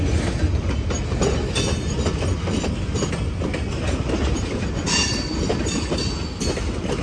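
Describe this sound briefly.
Loaded freight cars (tank cars and covered hoppers) of a Huron and Eastern Railway train rolling past at low speed.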